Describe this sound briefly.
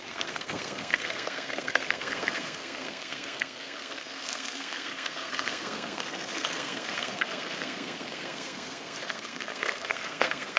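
Mountain bike riding over a dirt and gravel trail.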